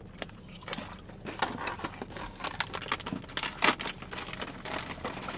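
Irregular small crackles and crunches of hot tortilla chips being chewed and of a crinkly foil chip bag being handled, with a few sharper clicks.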